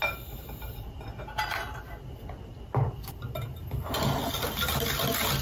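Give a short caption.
A wire whisk beating melted butter in a glass mixing bowl, its wires clinking and tapping against the glass.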